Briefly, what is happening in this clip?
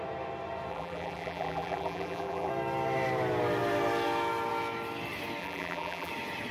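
Passenger diesel locomotive's multi-tone air horn sounding one long continuous blast as the train approaches and passes at speed.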